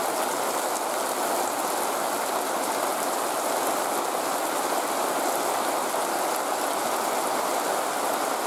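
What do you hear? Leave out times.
Heavy rain pouring down in a cloudburst.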